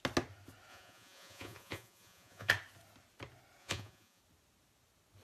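Scattered light knocks and clicks as a clear acrylic stamp block and other craft supplies are picked up and set down on a desktop, the sharpest knock about halfway through.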